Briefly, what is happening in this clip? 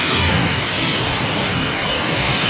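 A loud, steady rushing noise.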